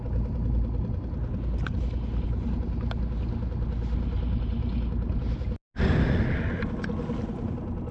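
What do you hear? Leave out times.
Small outboard motor of a skiff running steadily at low speed, with a few light clicks of tackle being handled.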